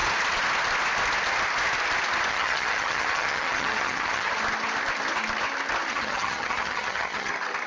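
Audience applauding loudly and steadily, easing off slightly near the end; from about halfway through, the band's instruments begin to sound faintly beneath the clapping.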